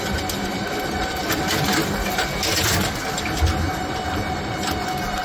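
Steady mechanical rumble with a faint steady hum, broken by a knock a little past two and a half seconds in and another about three and a half seconds in.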